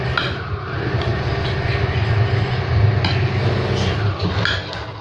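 Metal fork stirring and scraping through a wet grated-banana mixture on a ceramic plate, with a few light clicks of the fork against the plate. A steady low hum runs underneath.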